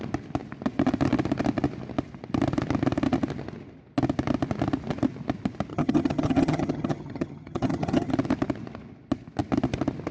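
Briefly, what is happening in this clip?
Daylight fireworks barrage: aerial shells bursting in a dense, rapid run of bangs and crackles.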